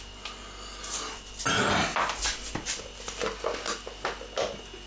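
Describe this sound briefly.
Metal spoon scraping whipped cream out of a bowl into a stainless steel saucepan, with clinks and scrapes against the bowl and pan.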